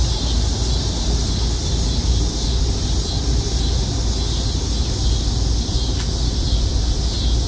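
Steady high-pitched chorus of insects, crickets or similar, running evenly over a low steady hum.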